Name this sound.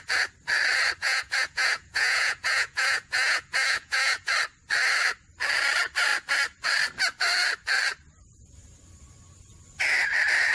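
junglefowl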